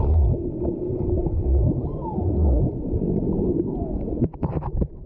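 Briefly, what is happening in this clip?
Humpback whales calling underwater: a drawn-out low call that runs almost unbroken, with shorter rising and falling tones above it, over a low rumbling water noise.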